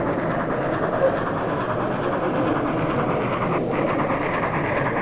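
Steady background hubbub of a busy exhibition hall while a HOm-scale model steam locomotive and coaches run along the layout.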